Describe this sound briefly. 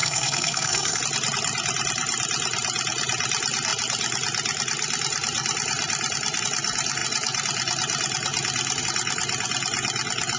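Small model hot-air Stirling engine, fired by an esbit solid-fuel tablet, running steadily with a fast, even mechanical clatter from its flywheel and linkage.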